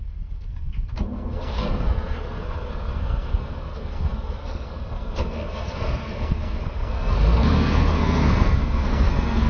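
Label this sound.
truck engine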